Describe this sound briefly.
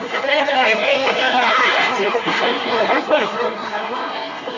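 A small crowd chattering, many voices talking over one another.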